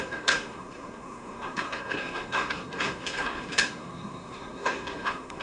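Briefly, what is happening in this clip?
A cat eating from a food bowl: irregular crunching and sharp clicks of food and teeth against the bowl, in short clusters with brief pauses.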